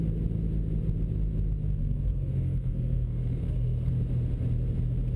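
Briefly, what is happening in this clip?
Car engine heard from inside the cabin, running steadily while the car rolls along at low speed.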